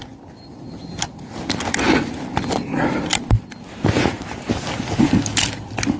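A Gasser Montenegrin revolver being handled while it is loaded with a slug: a few sharp clicks, the loudest just before three and a half seconds in, amid soft rustling from hands and clothing.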